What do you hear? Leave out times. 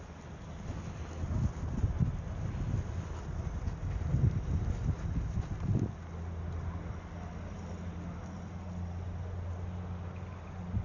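Wind buffeting the microphone of a handheld camera carried outdoors, in irregular gusts.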